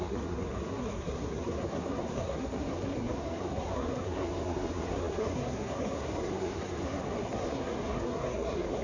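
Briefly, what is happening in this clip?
A moving train heard from inside the carriage: a steady rumble of wheels on rail.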